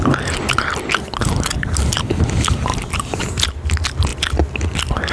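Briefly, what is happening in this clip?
Close-up gum chewing and mouth sounds right at a foam-covered microphone.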